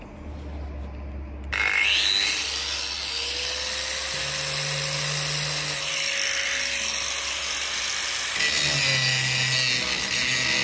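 Corded angle grinder switched on about one and a half seconds in, its whine rising as it spins up, then grinding down the raised seam on a steel narrowboat roof. The grinding gets louder for a couple of seconds near the end, then the grinder is switched off and its whine falls away.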